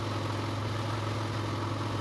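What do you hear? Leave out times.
A steady machine drone with a strong low hum that keeps the same pitch and level throughout, with no knocks or pauses.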